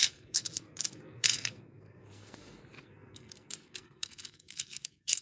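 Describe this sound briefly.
Acrylic beads clicking and rattling against each other and the clear plastic bead-tray compartments as they are picked through and dropped in, in irregular quick clicks.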